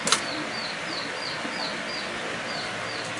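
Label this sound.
chicken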